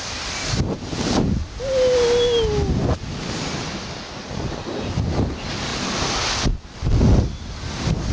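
Wind rushing over the microphone of a Slingshot ride capsule as it swings through the air, coming and going in gusts. About one and a half seconds in there is a brief falling tone lasting just over a second.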